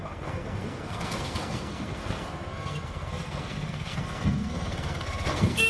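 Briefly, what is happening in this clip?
Men's voices calling to one another as they heave a heavy load, over a steady low rumble of a vehicle engine.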